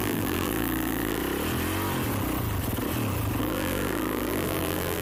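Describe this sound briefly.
Snowbike engine (dirt bike on a track kit) revving hard, rising and falling.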